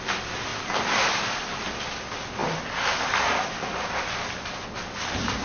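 Scissors cutting through a cardboard box, several short scratchy cuts, with a plastic courier bag rustling.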